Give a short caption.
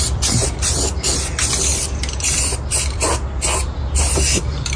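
Aerosol can of Rust-Oleum 2X spray paint hissing in many short spurts with brief gaps between them.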